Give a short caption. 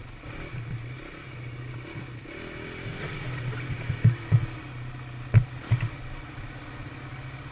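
Dirt bike engine running at low, fairly steady revs along a rough trail, with frequent short knocks and rattles from the bike.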